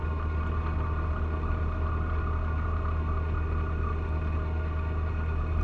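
John Deere 1025R compact tractor's three-cylinder diesel engine running steadily, driving a 54-inch front-mount snowblower through heavy wet snow. A constant drone with a low hum and a steady higher whine over it.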